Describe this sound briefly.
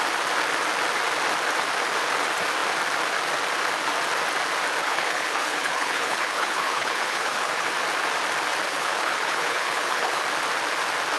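Steady rain falling, an even hiss that starts abruptly and holds without change.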